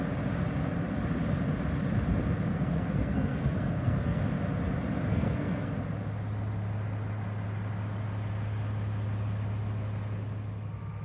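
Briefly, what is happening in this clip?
Truck-mounted water-well drilling rig running.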